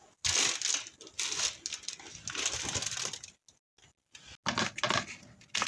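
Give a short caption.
Plastic wrapping crinkling and tearing in long bursts as a block of cheese is unwrapped.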